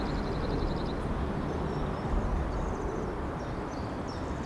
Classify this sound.
Soundscapes > Urban